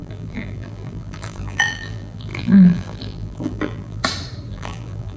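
A fork clinking and scraping against a ceramic bowl of chili cheese fries: a ringing clink about two seconds in, then a few more knocks a couple of seconds later. Halfway through, a short low hum from the eater is the loudest sound.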